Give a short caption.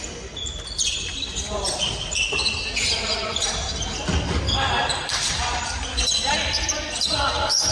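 Basketball game in a large gymnasium: a ball bouncing on the hardwood court with many sharp knocks, and players' voices calling out, all echoing in the hall.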